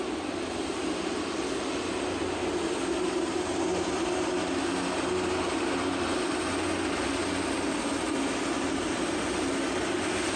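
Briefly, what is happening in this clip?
Twin turboprop engines of a small high-wing commuter plane running as it taxis onto the runway: a steady, loud drone with a low hum.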